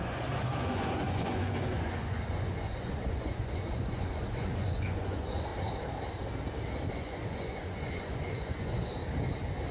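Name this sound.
freight train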